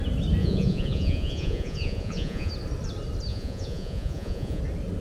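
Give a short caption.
Woodland songbirds singing.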